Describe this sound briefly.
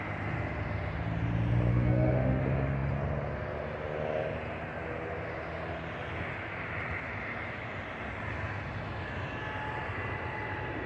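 Airliner flying overhead, with a steady rumble of its engines.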